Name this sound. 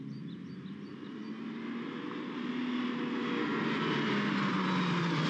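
car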